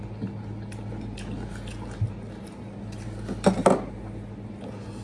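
Eating crispy roast pork hock close to the microphone: small clicks and crackles of the crisp skin being chewed and handled. A metal spoon clatters against the dish in a quick cluster of knocks about three and a half seconds in.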